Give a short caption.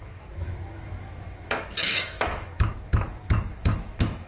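Stone pestle pounding garlic cloves in a stone mortar, roughly crushing them.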